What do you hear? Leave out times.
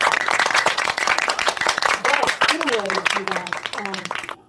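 Applause and cheering.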